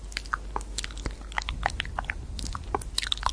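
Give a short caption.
Fingers typing on a phone's touchscreen keyboard, a fast, irregular run of crisp taps and clicks over a steady low hum.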